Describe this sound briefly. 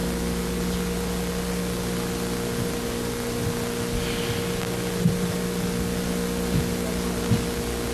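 Low, steady electrical-type hum at near-silence level.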